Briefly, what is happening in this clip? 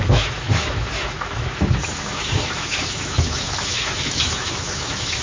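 Tap water running into a stainless-steel kitchen sink.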